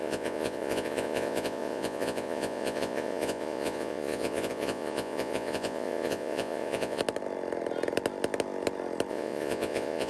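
McCulloch 797 big-bore two-stroke chainsaw running steadily at a fast, even firing rate without revving up or down. It is loud enough to be felt in the chest.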